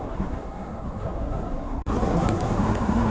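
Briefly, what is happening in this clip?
TVS Apache RR 310's single-cylinder engine running as the motorcycle rides along the highway, with heavy wind noise on the microphone and engine tones slowly rising and falling.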